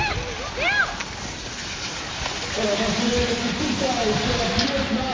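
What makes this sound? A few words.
voices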